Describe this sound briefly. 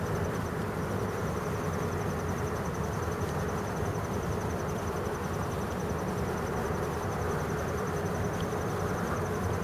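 A cricket trilling continuously on one high pitch, breaking off briefly a couple of times, over a steady low hum.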